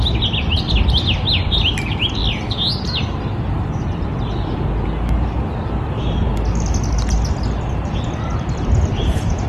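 A songbird singing a quick series of rising and falling chirps for about the first three seconds, then fainter, higher chirps later on, over a steady low rumble.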